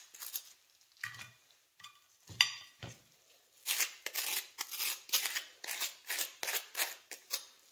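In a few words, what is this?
butter knife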